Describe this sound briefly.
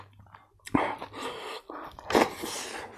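Close-miked chewing of crispy fried pork.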